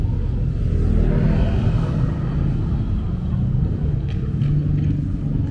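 Street traffic: a motor vehicle's engine running close by, a steady low rumble that swells briefly about one and a half seconds in.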